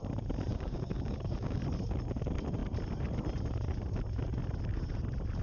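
Steady wind noise buffeting the microphone of a camera on a motorcycle moving at road speed, with a low rumble underneath.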